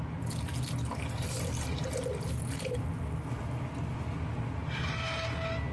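Liquid splashing and trickling into a glass blender jar, over a steady low hum. A short squeaky tone follows near the end.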